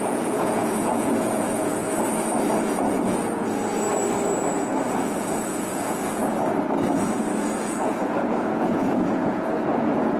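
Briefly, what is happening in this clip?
Onboard running sound of a JR Kyushu 103 series electric train, heard in motor car MoHa 102-1514: a steady rumble with scattered rail-joint clicks.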